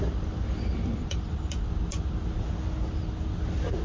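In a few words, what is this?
blade quench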